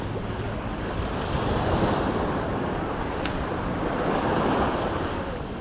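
Sea waves breaking and washing up the shore, swelling louder twice, with wind rumbling on the microphone.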